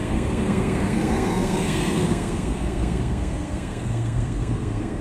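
Coach with a Volvo B11R diesel engine driving past and away, engine and tyre noise swelling about one and a half seconds in and then easing as it pulls off, amid steady road traffic.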